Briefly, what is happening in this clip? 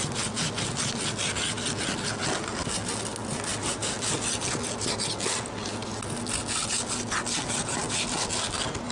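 Kitchen food-prep sounds: a gloved hand rustling through coarse panko breadcrumbs.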